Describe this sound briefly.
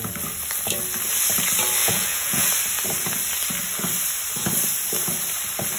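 Meat and greens sizzling in a hot steel wok while a metal spoon scrapes and turns them in repeated strokes.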